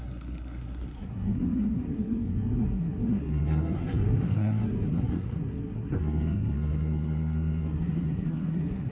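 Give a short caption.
Isuzu Erga Mio city bus (PDG-LR234J2) with its four-cylinder turbodiesel idling.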